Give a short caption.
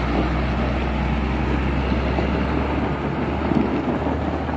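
Diesel engine and tyre noise of a Hino 500-series tractor truck towing a flatbed trailer as it approaches and drives past close by, over a steady low engine hum.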